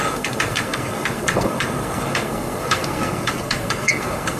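Marker tip writing on a glass lightboard: a run of faint, irregular light ticks as the letters are stroked, with a couple of short high squeaks near the end.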